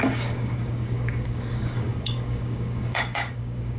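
A ladle scooping thick pureed soup out of a crockpot's ceramic insert into a ceramic bowl. There are soft squishy sounds, and the ladle knocks against the crock and bowl about four times: one clink early, one in the middle and two close together near the end. A steady low hum runs underneath.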